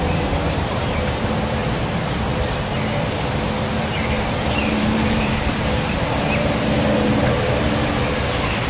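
Open-air field ambience: a steady background hiss and a faint low hum, with brief bird chirps scattered through it.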